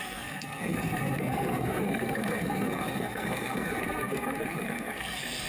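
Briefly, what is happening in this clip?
Scuba diver breathing through a regulator underwater: a short hiss on each inhale.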